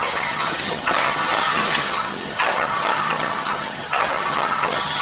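Battery-powered baby swing running, its drive motor whirring with a click at each swing of the seat, repeating about every second and a half.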